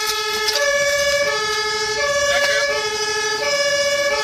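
German two-tone fire engine siren (Martinshorn) on an LF10 fire engine, switching between a lower and a higher tone about every 0.7 seconds, heard from inside the cab over the steady rumble of the truck's engine and tyres.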